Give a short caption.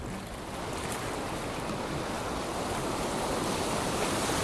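Rushing river water in a rapid.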